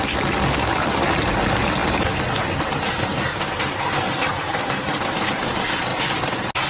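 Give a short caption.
Pinakbet vegetables and sauce simmering and sizzling in a wok, a steady hiss.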